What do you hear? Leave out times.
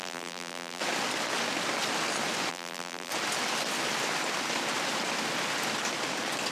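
Steady rain falling on a camping shelter's fabric roof, a dense, even hiss, with a few faint light clicks.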